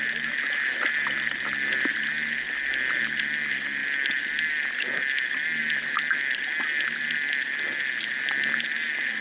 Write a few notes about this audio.
Hydrophone in the water near the shore of Sartai lake. In the begining it even catches the sound of some grass cutter machine nearby....